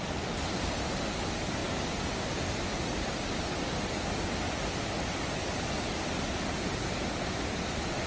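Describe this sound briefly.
Floodwater pouring through a dam's open gates and churning down the river in a steady, deep roar with no let-up: a flood release to lower the reservoir after heavy monsoon rain.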